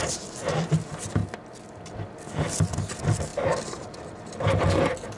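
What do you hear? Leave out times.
Leopard geckos scrabbling over newspaper and a resin rock hide.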